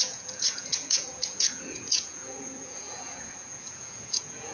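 A quick run of about nine sharp clicks in the first two seconds, then one more click near the end, over a steady high-pitched whine.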